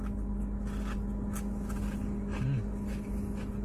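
Short crisp crunches and crinkles scattered through, from a small ice cream cone that is still crispy and its paper wrapper, over a steady low hum from the running car.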